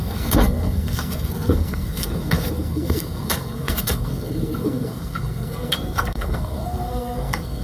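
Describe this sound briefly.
Pigeons cooing, with sharp knocks and clicks from the table and cardboard being handled.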